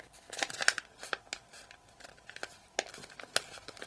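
Origami paper being folded and creased by hand: an irregular run of short crinkles and crackles as a flap is pressed flat against an edge.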